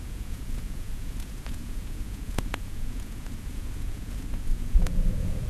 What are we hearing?
Side B End
End of side B of a brand new album. Signal recorded through line.
33rpm, album, crackle, LP, needle, noise, pop, record, surface-noise, turntable, vinyl